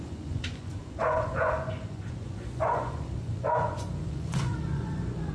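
An arrow strikes the foam block target with one sharp smack just before four and a half seconds in, the loudest sound here. Before it, an animal calls four times in short, bark-like calls.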